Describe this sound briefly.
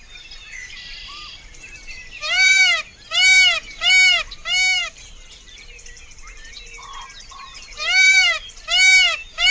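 Indian peafowl (peacock) calling.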